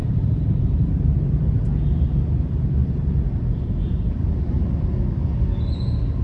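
Steady low rumble of city street traffic, dominated by motorbikes.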